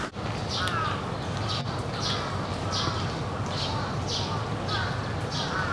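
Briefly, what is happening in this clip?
Crows cawing among other birds in the trees.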